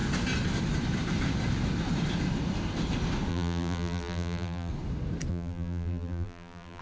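Freight train of covered hopper wagons rolling past, a loud rumble and clatter of wheels on the rails. The noise fades as the last wagons move away and drops off suddenly about two-thirds of the way in.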